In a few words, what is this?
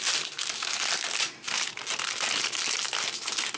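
plastic bag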